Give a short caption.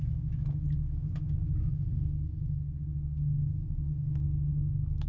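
Steady low rumble inside a moving aerial cable car cabin as it travels along its cable, with a few faint light ticks.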